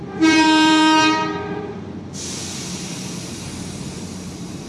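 Horn of an Ueda Electric Railway 7200 series electric train, sounded once for about a second and dying away in the station. About two seconds in, a steady hiss starts suddenly and continues.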